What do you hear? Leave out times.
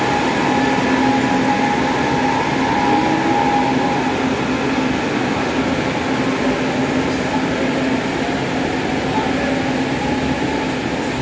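Electric train running through the station.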